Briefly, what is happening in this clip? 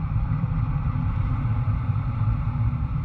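Steady wind rush buffeting the microphone of a camera on a road bike descending at speed.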